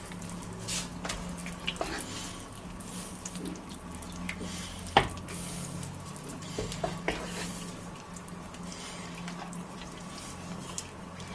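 Tomato sauce with mince, mushrooms and peas simmering in a frying pan, making faint scattered bubbling pops and drips over a low steady hum. A single sharper knock about four and a half seconds in, and a few lighter clicks later, come from a wooden spoon stirring it.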